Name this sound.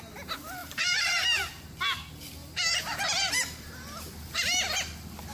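gull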